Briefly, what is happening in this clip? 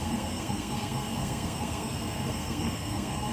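Inside a city bus: a steady engine and road rumble with a few faint, steady high-pitched tones over it.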